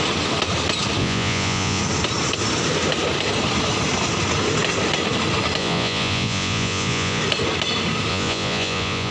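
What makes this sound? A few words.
train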